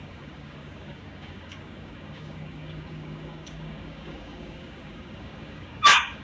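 A dog barking twice in quick succession near the end, loud and close, each bark sliding down in pitch.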